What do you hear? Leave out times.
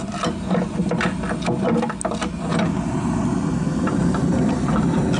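Handheld gas torch flame burning steadily against rusted, seized tailgate latch linkage to heat the pins free, with many sharp ticks and crackles scattered throughout.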